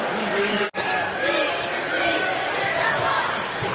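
Basketball arena game sound: steady crowd noise with a basketball bouncing on the hardwood court. It is broken by a brief sudden gap about a second in.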